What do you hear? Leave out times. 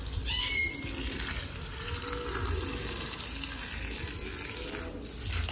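Garden hose water spraying steadily onto a wet dog and a brick floor, rinsing the shampoo out of its coat.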